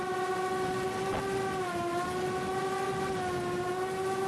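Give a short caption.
Whine of a 4-inch FPV quadcopter's HGLRC 1303.5 4500kv brushless motors in flight, a steady multi-toned hum whose pitch drifts gently with throttle.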